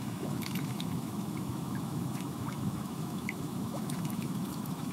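Flowing river water: a steady low rush with scattered small drips and light splashes.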